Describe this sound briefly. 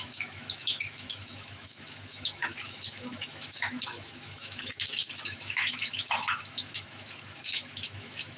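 Samosas deep-frying in hot oil in a small pan: a continuous sizzle full of quick crackles and pops.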